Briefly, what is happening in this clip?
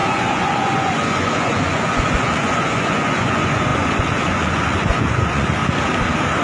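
Muddy flash-flood torrent rushing down a street, a steady roar of water with a faint steady tone underneath.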